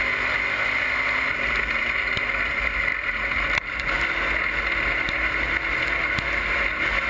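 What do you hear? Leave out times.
Dirt-track race car's engine heard from inside the cockpit, loud and continuous, its pitch rising and falling again and again as the car runs laps, under a heavy hiss of wind and road noise.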